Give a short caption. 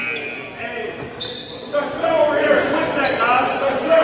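Live basketball play in an echoing gym: sneakers squeaking on the hardwood court in short rising and falling squeals, the ball bouncing, and voices calling out across the hall.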